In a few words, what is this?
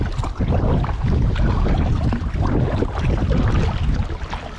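wind and paddling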